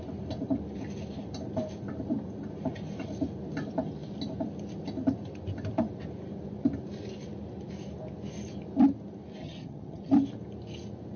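A metal spoon scraping and scooping the soft centre out of rings of fuzzy melon, with irregular small scrapes and clicks. A few louder knocks stand out in the second half.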